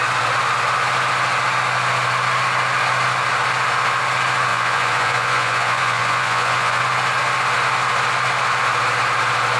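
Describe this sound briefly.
Kawasaki Vulcan S's 649 cc parallel-twin engine idling steadily.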